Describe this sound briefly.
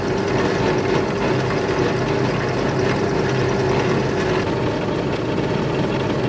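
Drill press motor running steadily, spinning a buffing wheel as brass parts are polished against it; a steady hum with a light hiss.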